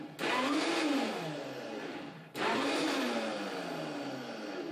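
Vitamix blender pulse-blending basil into a thick mango and date dressing. The motor kicks on twice in short pulses, each starting suddenly with a quick rise in pitch and then winding down.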